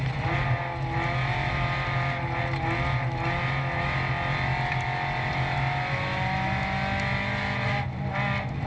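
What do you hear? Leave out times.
Mitsubishi Eclipse race car's engine at full racing load, heard from inside the cabin. The engine climbs and falls in pitch.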